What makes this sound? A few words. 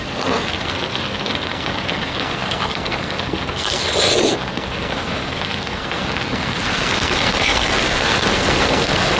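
rain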